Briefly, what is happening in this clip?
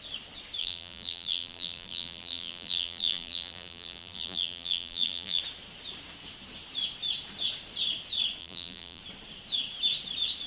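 A flock of week-old cockerel chicks peeping.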